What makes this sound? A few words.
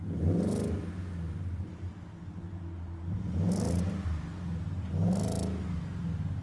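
truck exhaust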